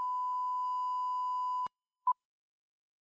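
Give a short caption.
Steady 1 kHz line-up test tone of the kind played with colour bars.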